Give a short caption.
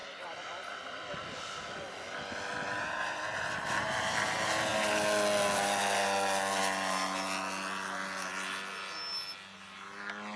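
An RC aerobatic Extra's GP 123 model engine and propeller running in flight. The pitch rises and falls with throttle and the plane's passes.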